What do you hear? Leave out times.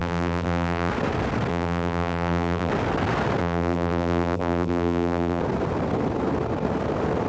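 Outboard boat engines running steadily at speed: the Mercury-powered SST 140 race boat alongside, mixed with wind on the microphone and water rushing past.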